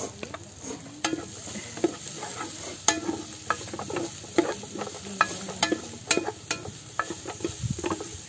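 A wooden spoon scrapes and knocks against a metal stockpot as it stirs, in irregular strokes, over a steady sizzle of chopped aromatics frying in oil.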